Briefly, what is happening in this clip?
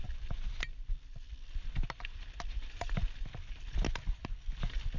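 Mountain bike descending a dirt forest trail at speed: tyres running over dirt and roots, with frequent sharp clatters and knocks from the bike over the bumps. A steady low wind rumble on the camera microphone runs under it.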